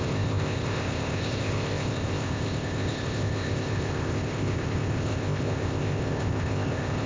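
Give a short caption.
Locomotive engine running with a steady low drone, heard from inside the cab as the train travels along the line.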